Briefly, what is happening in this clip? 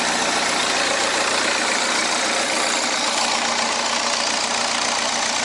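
Cummins 4BT four-cylinder turbodiesel running steadily.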